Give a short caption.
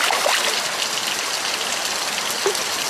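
Shallow creek water flowing steadily over stones.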